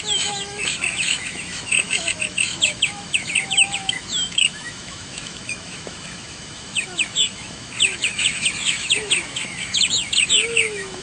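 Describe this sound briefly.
Purple martin colony chattering.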